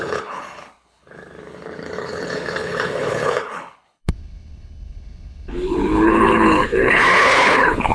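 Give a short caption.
Big cat roaring and growling.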